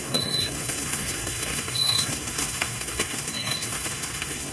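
Pasta chips sizzling and crackling as they are laid into a preheated air fryer basket: a steady hiss with scattered sharp pops.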